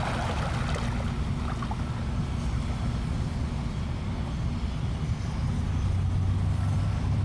和平島, Keelung City - On the coast
Sound of the waves, Shipbuilding Factory Sound
Zoom H2n MS+XY +Sptial Audio